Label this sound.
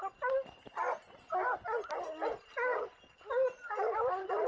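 hound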